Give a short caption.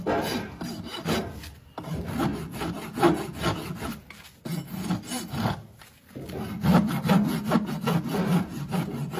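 Farrier's hoof rasp filing a horse's hoof.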